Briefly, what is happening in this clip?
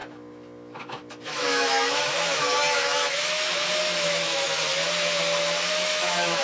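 Electric angle grinder with a sanding disc grinding the steel of a Triumph TR6 front fender, its whine dipping and recovering in pitch as it bears on the metal.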